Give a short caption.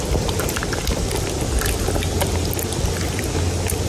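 A black-and-white domestic cat chewing wet food and dry kibble from a bowl close to the microphone.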